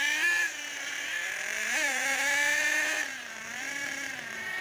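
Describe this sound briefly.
HPI Savage X RC monster truck's 4.6 cc nitro engine (F4.6), new and being broken in, revving up and falling back over and over as the throttle is opened and released in short bursts.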